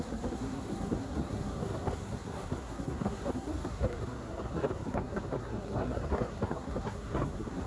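Heavy wind buffeting the microphone aboard a small fishing boat running across open lake water, a loud rough rush with irregular gusts over the sound of the boat underway.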